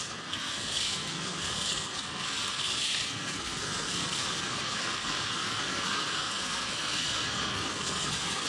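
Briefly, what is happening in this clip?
Snow scraping and hissing under a rider's edges on a groomed piste, with wind rushing over a helmet-mounted microphone. It grows louder as the rider picks up speed.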